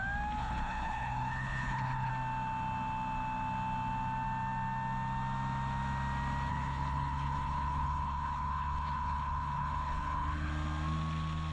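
Model airplane's motor and propeller run at high throttle, heard from on board, with a steady high whine. The pitch jumps up sharply at the start as the throttle opens, then creeps slightly higher over the rest of the flight.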